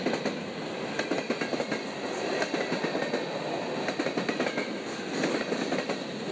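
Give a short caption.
Freight cars rolling past close by, their steel wheels clattering over rail joints in repeated groups of clacks as each set of wheels crosses, with a faint high-pitched ring above.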